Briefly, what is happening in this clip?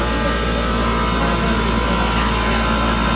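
Steady low hum and roar of a glassblowing studio's furnace burners and blowers.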